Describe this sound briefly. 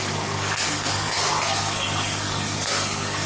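Aquarium water bubbling and trickling over a steady low hum, with about five sharp drip-like splashes.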